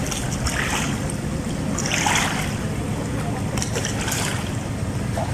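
Steady wind rumble on the microphone over water lapping, with scattered small splashes.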